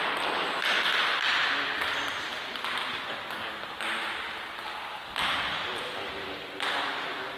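Table tennis ball clicking sharply a few times, spaced well apart, against bats or the table, over low voices.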